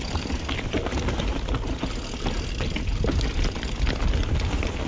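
Mountain bike rolling over a rough trail: steady tyre noise with many irregular clicks and rattles from the chain and frame, over a low rumble on the chest-mounted microphone.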